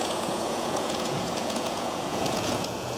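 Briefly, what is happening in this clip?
KATO N-scale model of the Rhaetian Railway ABe 8/12 'Allegra' electric train running on its track: a steady rolling rush with light clicks from the wheels and rail joints.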